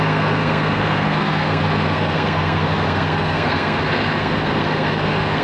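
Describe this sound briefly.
Heavy diesel engine running steadily with a constant low hum, under a broad steady noise and a few faint clicks.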